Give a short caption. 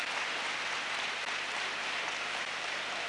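Steady crowd noise of an ice hockey arena, a constant hubbub without distinct voices, heard through a worn VHS recording.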